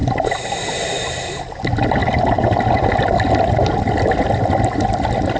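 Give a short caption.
Muffled rushing and gurgling of air bubbles heard underwater through a camera's waterproof housing, coming in several bursts as a scuba diver exhales through the regulator.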